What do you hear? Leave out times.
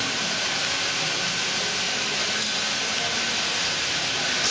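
Steady factory-floor noise in a large metal fabrication shop: machinery running as an even hiss and hum.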